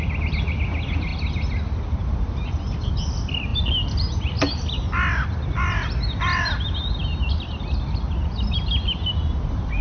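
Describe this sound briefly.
Songbirds singing and chirping.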